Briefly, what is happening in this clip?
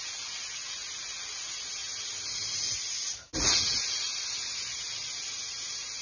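Prestige Deluxe pressure cooker whistling: steam jets out under the weight valve with a loud, steady hiss, a sign that the cooker is at full pressure.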